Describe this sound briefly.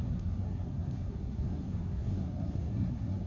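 Volvo B7RLE bus's D7C diesel engine under way, heard from inside the rear saloon: a loud, steady low drone with a blown exhaust.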